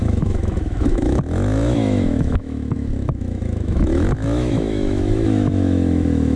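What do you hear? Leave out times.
Dirt bike engine, heard close up from a camera on the bike, revving up and dropping back again and again as it accelerates and shifts while riding across rough ground.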